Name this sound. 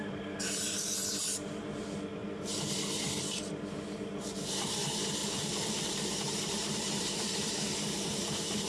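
bench grinder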